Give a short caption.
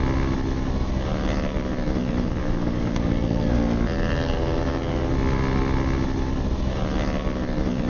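Bajaj Pulsar NS200 single-cylinder engine heard from the rider's position under hard riding.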